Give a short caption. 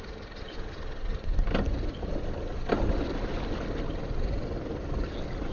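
Low, steady rumble of a vehicle running at a boat ramp.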